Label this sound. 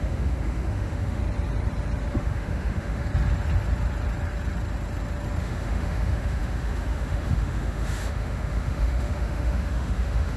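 vehicle engine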